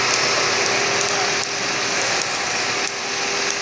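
Steady hissing background noise with a faint constant hum and a few light ticks scattered through it.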